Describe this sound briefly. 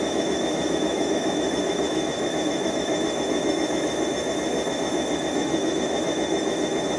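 Bosch WFM4030 washing machine's drum and motor running steadily in the spin between rinses, a high motor whine over the churn of foamy water in the drum. The load is heavily over-sudsed, the condition that makes this machine sudslock and hold back its 800 rpm spin.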